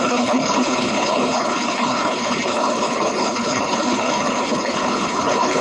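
Heavy hail falling: a dense, steady clatter of hailstones striking.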